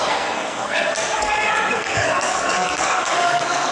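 Spectators and coaches shouting over one another in a large, echoing sports hall during a judo bout, with repeated sharp slaps and thuds from the fighters' bare feet and bodies on the mat.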